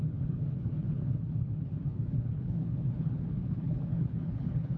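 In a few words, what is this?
air dryer blower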